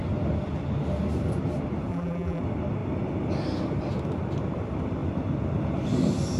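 Regional train running, heard from inside the carriage as a steady low rumble. Near the end a high-pitched squeal sets in over it.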